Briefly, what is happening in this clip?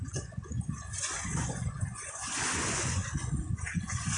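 Lake water sloshing and splashing in the broken cavity of a collapsed concrete pier.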